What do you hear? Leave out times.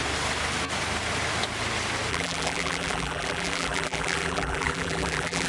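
Steady heavy rain on a flooded street, with traffic engines running as vehicles, among them a jeepney, drive through the standing water.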